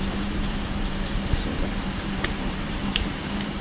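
A steady low hum and rumble, with a few light sharp clicks and crinkles as a plastic motorcycle tank cover is pressed into place over bubble wrap.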